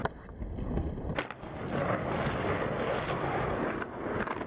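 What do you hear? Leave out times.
Skateboard wheels rolling on concrete, with several sharp clacks of the board hitting the ground and a ledge during tricks.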